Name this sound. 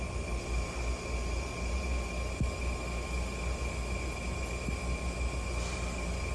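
room tone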